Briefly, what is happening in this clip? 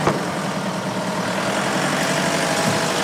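A motor vehicle running and driving.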